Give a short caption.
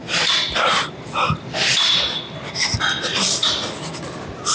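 A man breathing hard through a set of pull-ups: a quick run of sharp, hissing breaths.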